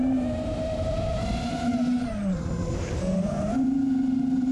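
ImmersionRC Vortex 230 racing quadcopter's brushless motors and propellers whining in flight, heard from the onboard camera, with wind noise underneath. The pitch follows the throttle: it sags for a couple of seconds from about two seconds in, then jumps sharply back up near the end.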